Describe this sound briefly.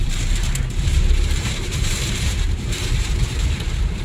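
Car driving through deep floodwater in heavy rain, heard from inside the cabin.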